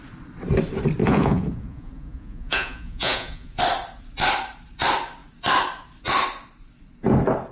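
Hammer blows driving a wooden wedge into the kerf of an axe handle to lock the head on: a couple of duller knocks about a second in, then seven sharp, evenly paced strikes about 0.6 s apart, and two quick strikes near the end.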